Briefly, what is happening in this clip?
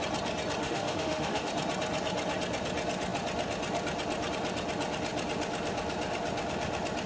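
Electric home sewing machine running steadily, its needle stitching a fine 1.6 mm stitch through layers of fabric with a fast, even rhythm.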